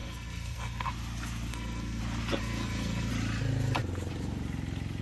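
A steady low motor hum that grows slightly louder, its pitch shifting about three and a half seconds in, where a sharp click sounds. A few fainter ticks sound as well.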